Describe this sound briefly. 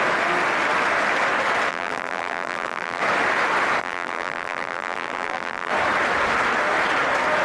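Steady applause from a large room full of people clapping, with a few faint voices rising through it.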